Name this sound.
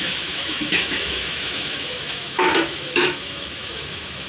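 frying food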